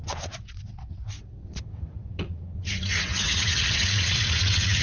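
A few scattered clicks, then about three seconds in a garden hose starts running water into a plastic bucket with a steady rush.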